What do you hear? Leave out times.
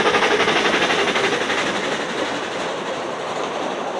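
Avonside 0-4-0T narrow-gauge steam locomotive Marchlyn working a passenger train.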